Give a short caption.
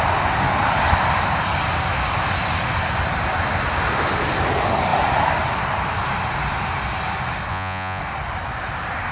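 Boeing 737-800's CFM56 jet engines running at taxi power while the aircraft moves along and turns on the runway: a steady whine over a low rumble, gradually fading as the aircraft turns away.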